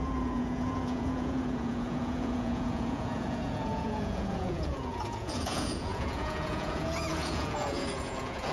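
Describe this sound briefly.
Natural-gas Peterbilt 320 garbage truck with a McNeilus ZR automated side-loader running, its engine pitch gliding up and down as it pulls up and works the arm. A series of sharp clanks and knocks comes as the automated arm grabs the cart.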